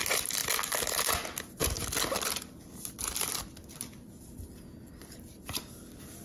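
Upper Deck hockey card pack wrapper crinkling and tearing as it is ripped open, for about the first two and a half seconds. Then the cards are flipped through, with a few soft taps.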